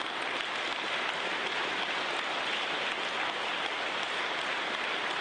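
Audience applauding steadily: many hands clapping in a dense, even wash of sound.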